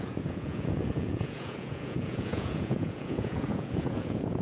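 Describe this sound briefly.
Loud wind rushing and buffeting over the microphone of a moving motorbike, a steady, fluttering roar throughout.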